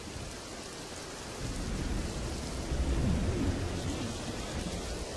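Steady rain, with a low rumble of thunder that swells about one and a half seconds in and eases off near the end.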